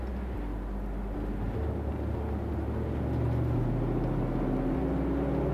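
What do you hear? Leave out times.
Maserati GranTurismo MC's V8 heard from inside the cabin while driving.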